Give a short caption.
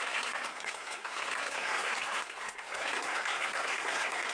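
A small roomful of people applauding, many hands clapping at once without a break.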